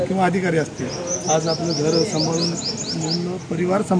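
A small bird calling in a quick run of about ten short, high chirps lasting a little over two seconds, over a man talking.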